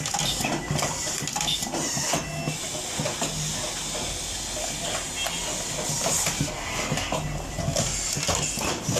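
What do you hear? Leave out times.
Automatic screw-driving machine at work.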